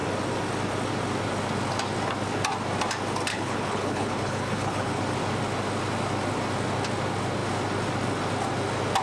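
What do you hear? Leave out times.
Steady, loud machinery noise of a running twin-screw extruder and pelletizer line.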